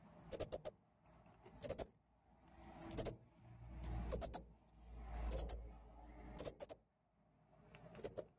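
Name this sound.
cardinal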